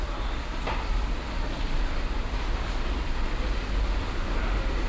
cologne, kalk, kalker hauptstr, subway
afternoon in the footpass subway, moving staircases, people
soundmap nrw social ambiences/ listen to the people - in & outdoor nearfield recordings